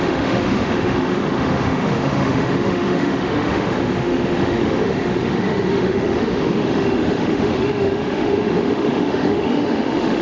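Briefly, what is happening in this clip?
Trenitalia Frecciabianca passenger train with an electric locomotive running past on the rails.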